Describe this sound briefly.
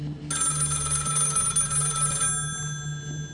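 Bell of a red rotary telephone ringing.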